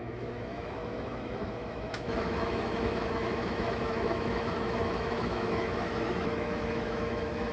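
Electric stand mixer switched on and running steadily, its dough hook turning dry bread-dough ingredients (flour and shortening) in a stainless steel bowl under a splash guard. About one and a half seconds in there is a click, after which the motor runs slightly louder with a steady hum.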